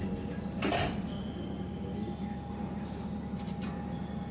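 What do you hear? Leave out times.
Indoor tennis hall ambience: a steady ventilation-like hum with a constant higher tone, scattered sharp tennis ball hits and bounces from the courts, and brief shoe squeaks on the court surface.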